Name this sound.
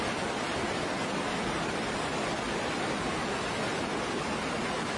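waterfall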